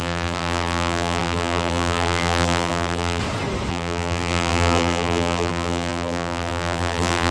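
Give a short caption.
Sea waves breaking and washing up on a beach, the surf swelling several times, with wind buffeting the microphone.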